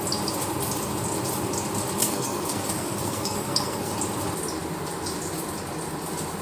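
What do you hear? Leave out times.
Pork patties frying in oil: a steady sizzle with scattered small pops and crackles.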